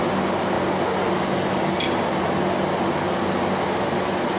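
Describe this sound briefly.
Steady whirring hum of a Fanuc M-1iA delta-robot candy cell running, with its outer dial turning while the robot picks Starburst candies.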